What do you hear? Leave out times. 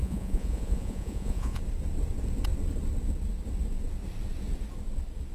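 Steady low rumble of a train running along the track, heard from the front of the train, with a few faint clicks scattered through it.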